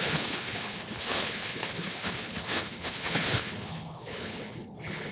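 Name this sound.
plastic bag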